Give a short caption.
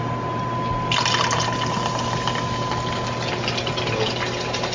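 Carbonated 7-Up soda poured from a can into an empty metal pot, splashing and fizzing.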